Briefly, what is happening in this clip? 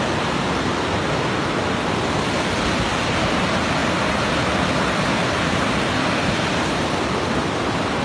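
Steady rushing noise of muddy floodwater pouring across the site, a continuous even wash of water.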